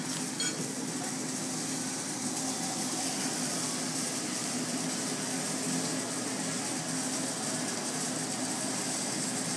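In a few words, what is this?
spatula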